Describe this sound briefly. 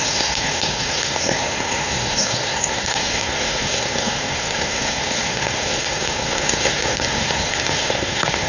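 Wood campfire crackling, with irregular sharp pops from the burning logs. Small birds chirp faintly at times in the background.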